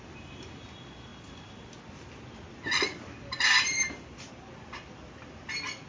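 Metal clinks and knocks from a hex key and the cast-metal gearbox of a brush cutter rotavator attachment being handled while its bolts are loosened. The loudest is a cluster of ringing clinks about three seconds in, with a few single clicks near the start and the end, over a steady low hum.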